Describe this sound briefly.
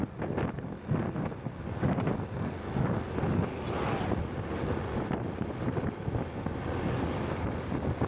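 Wind buffeting the microphone in uneven gusts, a loud low rush with no steady tone.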